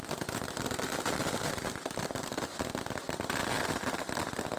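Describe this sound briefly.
Kerala vedikettu fireworks: a dense, unbroken barrage of firecrackers going off, countless rapid bangs and crackles running together without a pause.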